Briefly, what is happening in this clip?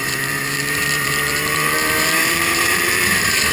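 Snowmobile engine running under way on a snow trail.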